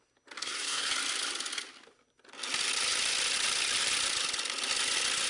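Battery-powered motor of an Air Zone toy minigun spinning its plastic barrel cluster, a mechanical whir with a rattle. It runs in two bursts: a short one about half a second in, then, after a brief pause, a longer one from about two and a half seconds in.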